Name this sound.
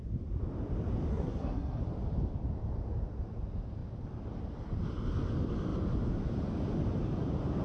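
ocean surf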